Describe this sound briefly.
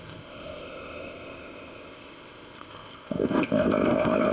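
Scuba diver breathing through a regulator.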